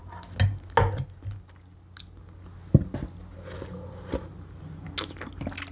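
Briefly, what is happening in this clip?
Close-miked eating: spoonfuls of okroshka chewed and swallowed, with a metal spoon clicking against a glass bowl now and then. Sharp clicks and mouth sounds come scattered throughout, over a faint steady low hum.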